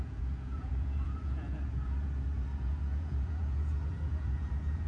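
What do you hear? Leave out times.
Open-sided park shuttle driving along.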